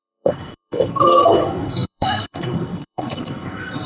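Computer mouse clicks, several of them and a few in quick succession in the second half, as the new-project wizard's buttons are clicked through. About a second in there is a brief, louder throaty sound.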